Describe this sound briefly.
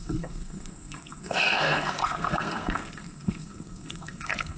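A hooked largemouth bass splashing and thrashing at the water's surface beside a kayak, in several loud bursts, with scattered sharp clicks and knocks between them.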